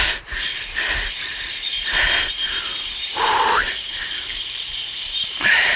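A man's breaths and short groans, several in a row, while fighting a heavy fish; a faint steady high tone sounds underneath.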